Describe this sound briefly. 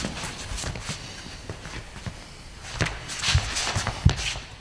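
Footsteps and shuffling shoes on a sports hall floor as two people step in and grapple, with several short sharp knocks scattered through.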